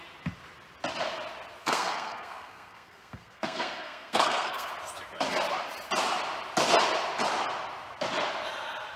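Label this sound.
padel ball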